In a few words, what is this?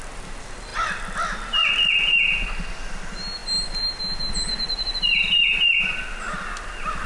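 songbird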